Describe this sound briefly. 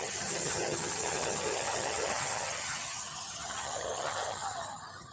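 Sea waves breaking and washing up over a pebble beach.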